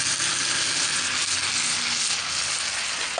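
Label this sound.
frying food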